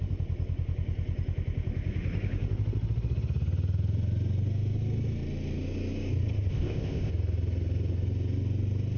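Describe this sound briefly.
Honda CBR400R's parallel-twin engine running as the motorcycle is ridden.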